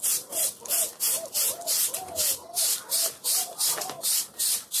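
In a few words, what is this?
broom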